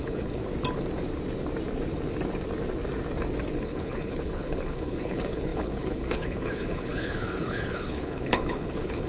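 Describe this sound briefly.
Metal ladle stirring a pot of simmering mushroom curry, knocking and clinking against the metal pot.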